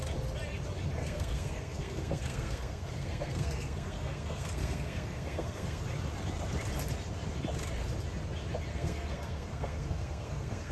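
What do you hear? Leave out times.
Steady low engine and road rumble heard inside a bus cabin at highway speed, with indistinct voices of passengers talking.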